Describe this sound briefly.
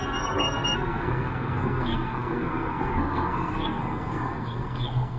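Street ambience: small birds chirping in short high calls at intervals over a low hum of distant traffic.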